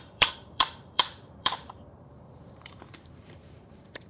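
Five quick hammer blows on the steel wiper-motor housing, about two and a half a second, each ringing briefly, then a few faint metal taps. The hammer is knocking the motor apart to free its armature, seized by water and rust inside.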